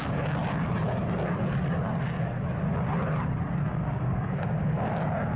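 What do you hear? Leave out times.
Loud, continuous jet noise from an F-4EJ Kai Phantom II's twin J79 turbojets as it flies a display pass.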